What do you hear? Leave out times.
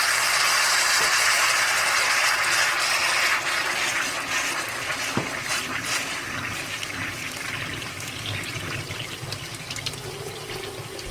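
Hot water from a kitchen faucet aerator running into a bucket in the sink.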